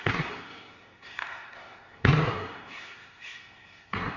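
A basketball thudding on a concrete court: a few separate thuds, the loudest a little past halfway.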